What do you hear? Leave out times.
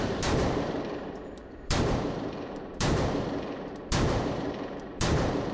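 Glock 19 9mm pistol fired in an indoor range.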